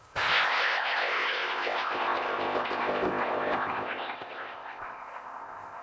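High-power rocket motor igniting and lifting off: a sudden loud, crackling roar about half a second in that holds for some three and a half seconds, then fades as the rocket climbs away.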